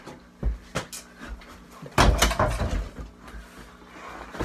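Knocks and thumps from play on an over-the-door mini basketball hoop: the ball and hands hitting the hoop and door, and feet landing on the floor. There are a few sharp knocks in the first second, a loud cluster of thuds about two seconds in, and another knock near the end.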